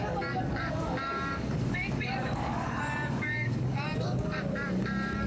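Volleyball players shouting and calling out to one another in short, high yells through the rally, over a steady low hum.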